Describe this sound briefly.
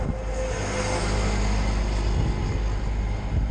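Wind rumbling over the microphone of a bicycle-mounted camera while riding along a road.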